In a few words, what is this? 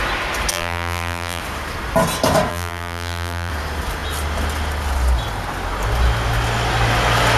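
traffic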